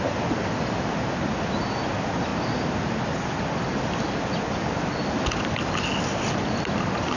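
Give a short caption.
Steady outdoor ambience, a low even rumble, with faint scattered distant bird chirps.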